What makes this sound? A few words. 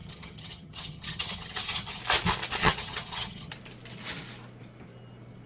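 card pack wrapper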